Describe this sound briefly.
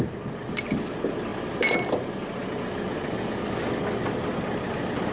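An engine idling steadily, with a couple of dull thuds and a sharp click.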